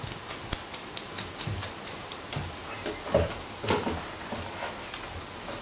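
Puppies scuffling in play: scattered light clicks and taps of paws and claws, with a few louder brief scuffles about three, three and a half and five and a half seconds in.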